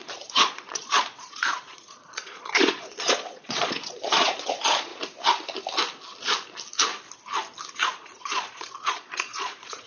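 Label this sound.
chewing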